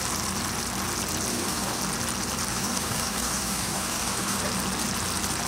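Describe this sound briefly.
Pot of black beans with onion and green pepper simmering: a faint, steady bubbling.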